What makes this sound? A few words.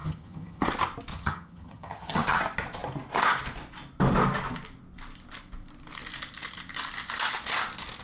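card pack wrapper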